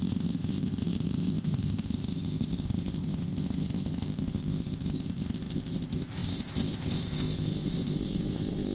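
2018 5.0 L Coyote V8 with a 3.8 L Whipple supercharger, in a first-gen Ford Lightning, idling steadily through long-tube headers and a side-exit muffled exhaust. It is not yet tuned and is pouring a lot of fuel, running rich.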